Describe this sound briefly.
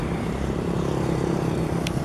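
Diesel engine of a pneumatic-tyred road roller running steadily as it rolls over fresh asphalt.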